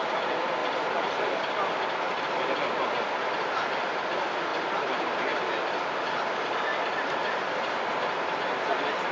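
Steady babble of many voices in a crowded hall, with a model train running along the layout's track.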